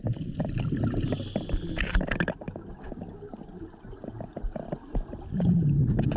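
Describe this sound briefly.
Scuba diver breathing through a regulator underwater.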